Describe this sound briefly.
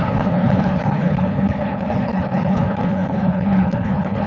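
Steady rumble of a freight train's double-stack container cars rolling past, the wheels running on the rails.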